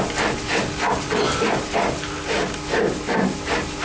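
Threaded nose cap of a Colchester Student lathe collet chuck being turned by hand, metal rubbing on metal in short repeated scrapes, about three a second, as it is unscrewed to release the collet.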